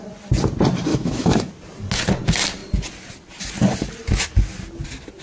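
Handling noise close to the microphone: irregular rustles, taps and knocks of things being moved about, dying away near the end.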